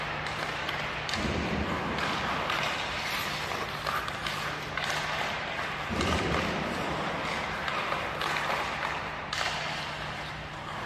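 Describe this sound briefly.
Hockey skate blades scraping and carving on rink ice, with light taps of stick on puck, over a steady low rink hum.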